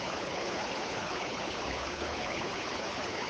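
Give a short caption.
A river's water rushing steadily, an even noise with no change in level.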